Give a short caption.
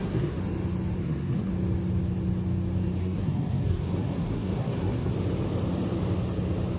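Ship's engine and propeller running steadily, a low even hum in several tones, over the rushing of the wake churned up at the stern.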